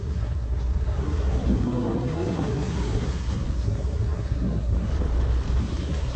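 Wind buffeting the microphone over a steady low rumble and the rush of water from a sportfishing boat at sea.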